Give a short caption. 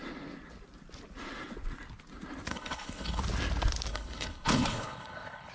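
Footsteps crunching through dry corn stubble.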